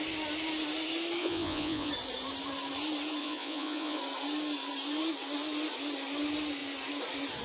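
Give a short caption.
Electric angle grinder with an abrasive attachment running against a rusty iron trolley frame, stripping off rust and muck. Its steady whine sags in pitch and recovers over and over as it is pressed into the metal and eased off, over a harsh hiss.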